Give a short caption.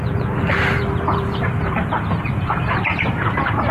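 A flock of chickens clucking while they peck at scattered feed, with a few short, sharp squawks standing out.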